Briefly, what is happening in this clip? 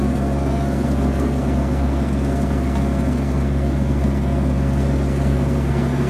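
Mahindra tractor's diesel engine running at a steady speed while it pulls a box blade over slag gravel, heard from the operator's seat.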